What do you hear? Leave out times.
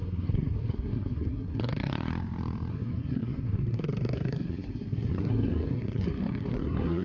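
Yamaha TT-R110 pit bike's small single-cylinder four-stroke engine being ridden, its note rising and falling with the throttle and gear changes, with some clatter from the bike.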